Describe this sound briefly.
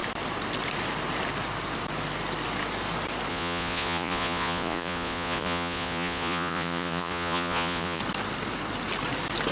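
Steady rushing hiss with scattered light clicks and knocks of a wire-mesh keep cage being handled at the water's edge.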